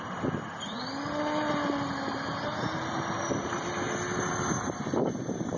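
Align T-Rex 500 electric RC helicopter spooling up: about half a second in, a motor whine starts and rises in pitch as the rotor speeds up, with a high whine above it, over gusty wind on the microphone.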